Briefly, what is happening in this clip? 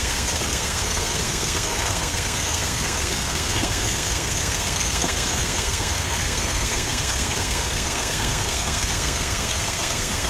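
Garden waterfall splashing onto rocks: a steady, even rushing hiss of falling water.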